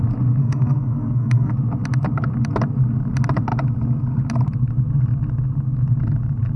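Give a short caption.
Steady low rumble of wind and road noise picked up by a camera riding on a bicycle over wet tarmac, with scattered short clicks and knocks from bumps along the way.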